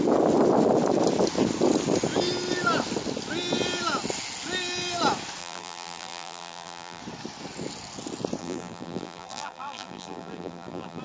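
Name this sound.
bicycles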